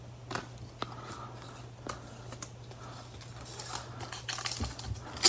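Trading cards being handled on a table, with faint scattered clicks and taps; near the end a foil card pack wrapper crinkles loudly as it is gripped to be torn open.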